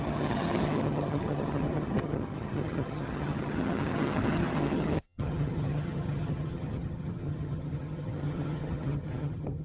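Ocean waves breaking and surf churning, with wind buffeting the microphone. The sound cuts out for an instant about halfway through, then carries on.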